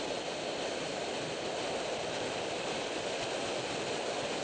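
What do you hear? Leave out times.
Steady wind rush over the microphone of a bike-mounted camera on a Triumph Street Triple motorcycle at road speed, with the bike's three-cylinder engine running under it at a steady cruise.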